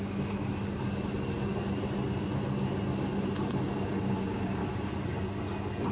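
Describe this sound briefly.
Zanussi ZWT71401WA front-loading washing machine spinning a load of two soaked towels.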